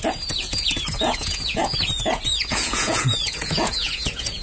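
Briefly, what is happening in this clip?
Penned quail and young fowl peeping.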